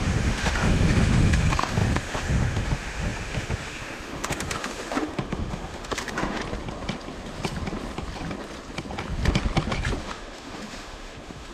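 Mountain bike ridden over a rough trail: tyre noise and scattered rattling knocks from the bike, with wind buffeting the microphone, heaviest in the first few seconds.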